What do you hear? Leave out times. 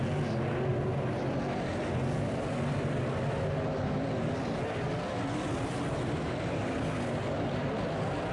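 A pack of late model speedway sedans racing on a dirt oval, several V8 engines running together in a loud, steady din whose pitches waver up and down as the cars pass and circle the track.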